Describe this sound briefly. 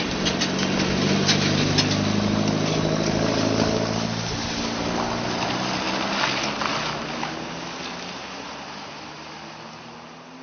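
Freight train tank cars rolling slowly over street-running track.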